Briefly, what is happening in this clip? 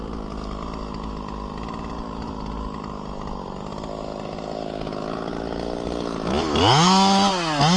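Two-stroke chainsaw idling steadily.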